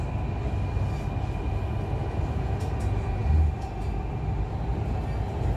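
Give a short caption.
Dubai Metro train running on the elevated track, heard from inside the car.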